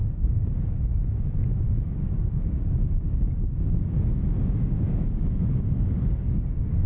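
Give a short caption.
Wind buffeting the microphone: a loud, steady low rumble of noise.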